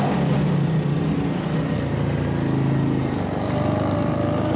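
Small motorcycle engine running, its pitch stepping up and down with the throttle.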